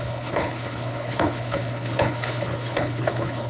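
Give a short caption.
Hand-cranked stainless-steel meat mixer turning through ground meat.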